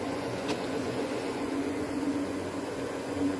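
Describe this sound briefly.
Electric counter-rotating brush carpet-cleaning machine running steadily, its motor humming while its two brushes scrub the carpet pile.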